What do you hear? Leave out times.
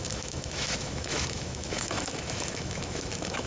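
Newly lit campfire of birch bark, fat wood and small dry sticks burning, with frequent sharp pops and crackles over a steady hiss of flame.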